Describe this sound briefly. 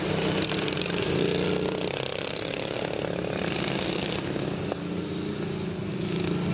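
Several racing riding lawn mowers with their small engines running hard as they lap a track. The combined engine note wavers up and down in pitch and level as the machines throttle and pass.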